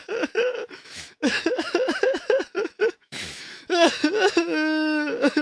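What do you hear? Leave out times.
A person crying: quick stuttering sobs broken by sharp gasping breaths.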